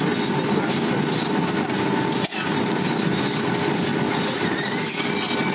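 Steady cabin noise of an airliner in flight: a dense low rush of engines and airflow with a faint steady hum, broken by a brief click and dip a little under two and a half seconds in.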